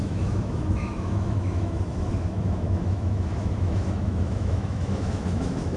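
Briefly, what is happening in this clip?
Freight train of double-stack container well cars and autorack cars rolling steadily past, a continuous rumble of steel wheels on rail.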